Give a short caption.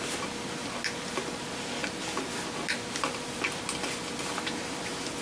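Irregular light clicks and taps from handling a plastic paint cup and a brush while white paint is poured and spread on a canvas.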